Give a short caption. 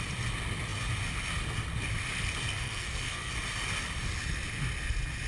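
Wind buffeting the microphone over the rush and splash of water along the hull of a 470 sailing dinghy under way. The sound is steady.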